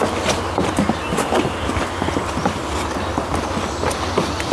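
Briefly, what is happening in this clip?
Footsteps of several people walking on a wooden boardwalk.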